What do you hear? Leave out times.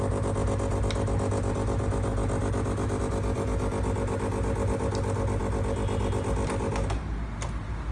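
Philips HD8844 super-automatic espresso machine's pump running with a steady buzzing hum while it brews coffee into the cup.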